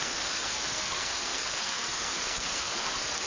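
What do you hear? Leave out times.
Steady forest rain: an even, unbroken hiss, brightest in the high range, with no single drops, thunder or other sounds standing out.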